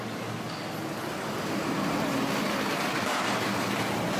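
A passenger minibus drives past close by over steady road traffic, its engine and tyre noise swelling as it nears. A short, sharp burst of noise comes at its loudest, about two and a half seconds in.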